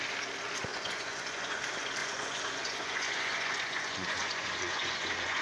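Red snapper pieces frying in oil in a skillet: a steady sizzle with small pops.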